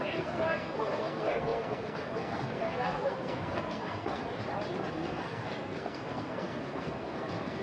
Mostar, Bosnia and Herzegovina - Stari Most
August 2004. Recorded on a compact cassette and a big tape recorder.
During the Bosnia civil war, the Ottoman bridge called Stari Most was destroyed. It was rebuilt and finished in july 2004. I went back to Bosnia and especially to Mostar. There's a old tradition : people are jumping in the river Drina, to proof they would be a good husband. It's a 29 meters high jump. It's very impressive.
Here is an old recording of a guy jumping into the river Drina. It's an old recall of Bosnia.